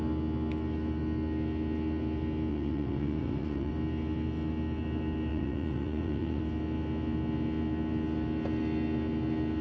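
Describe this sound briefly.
Boeing 737-900ER's CFM56-7B turbofans and airflow heard from inside the cabin during the climb: a steady, loud drone with a low rumble and several constant humming tones.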